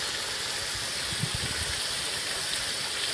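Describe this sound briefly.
Steady, even outdoor hiss, with a few soft low thumps.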